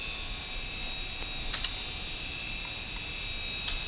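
A few faint, sparse clicks from a computer keyboard and mouse as a value is typed into a software field, over a low steady electrical hum with a faint high whine.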